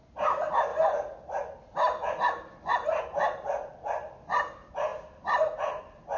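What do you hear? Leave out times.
Dog barking over and over.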